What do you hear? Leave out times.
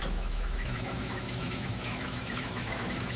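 Tap water running steadily from a spray faucet onto a counter as cuttlefish are rinsed by hand.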